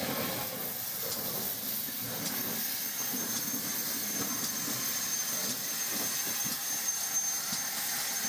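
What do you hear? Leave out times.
LNER A4 steam locomotive hauling a train of coaches slowly past, wheels rolling on the rails and steam hissing. A thin high squeal comes and goes.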